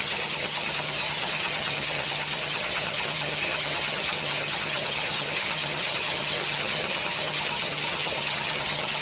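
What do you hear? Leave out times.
Screw-making machine running at speed: a steady, rapid metallic clatter of its reciprocating dies and slides, over the constant hum of its drive.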